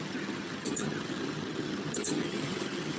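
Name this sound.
computer mouse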